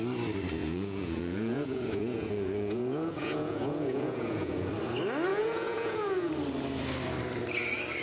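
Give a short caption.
Sport motorcycle engine revved up and down again and again during stunt riding, its pitch climbing and falling in long sweeps, with several short bursts of tyre squeal.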